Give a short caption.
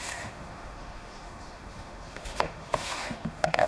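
Kitchen knife cutting lemons on a wooden cutting board.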